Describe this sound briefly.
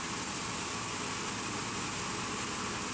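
CNC machining center running a boring operation on a chromoly BMX crank arm, cutting the 1-inch spindle-boss hole, with flood coolant spraying against the inside of the enclosure window. The sound is a steady hiss of spray over the machine's running hum.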